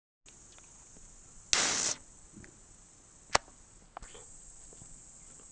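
Steady, high-pitched drone of insects, broken by a short loud rush of noise about two seconds in and a single sharp click a little past halfway.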